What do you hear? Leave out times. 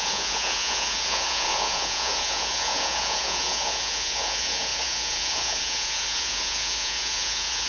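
High-pressure drain jetter running steadily while its hose and nozzle are fed down a greasy restaurant drain, a continuous machine drone with water hiss.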